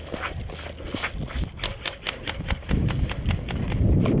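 Running footsteps of a person sprinting over grass and sandy ground, quick regular footfalls about four a second. A low rumble builds in the second half and is loudest near the end.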